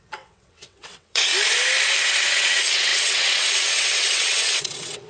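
Handheld angle grinder with a cut-off disc speeding up about one and a half seconds in, then cutting through a metal tube with a loud, steady hiss for about three and a half seconds before it drops away. A couple of light knocks come before it starts.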